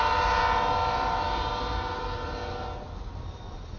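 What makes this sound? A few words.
train horn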